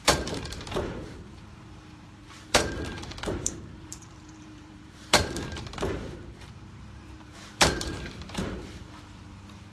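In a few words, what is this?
bat hitting ball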